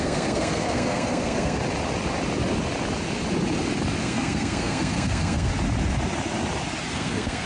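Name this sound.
ocean waves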